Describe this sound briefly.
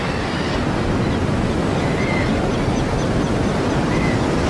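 Ocean surf washing on a rocky shore with wind, a steady rushing noise, with a couple of faint short high chirps.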